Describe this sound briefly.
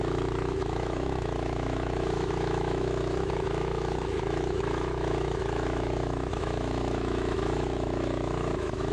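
Mini bike's small single-cylinder four-stroke engine running hard at steady, nearly unchanging revs while climbing a dirt hill.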